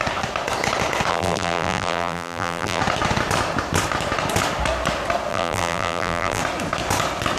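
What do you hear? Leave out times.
Several paintball markers firing.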